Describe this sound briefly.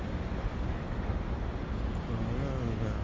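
Outdoor city ambience: a steady low rumble of distant traffic and air across an open plaza.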